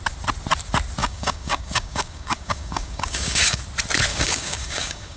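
Small knife scraping soil off the stem of a freshly picked porcini mushroom, quick short strokes about four a second, then a few louder separate clicks, the sharpest about three and a half seconds in.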